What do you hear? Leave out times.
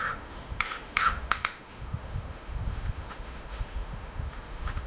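A knife cutting and scraping bitter gourd on a hard surface.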